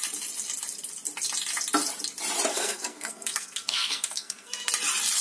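Cashews and raisins dropping into hot ghee in a metal pressure-cooker pan and sizzling as they fry, with a clatter as they land at the start and a few later clicks of metal.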